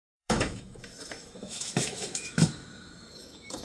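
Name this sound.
knocks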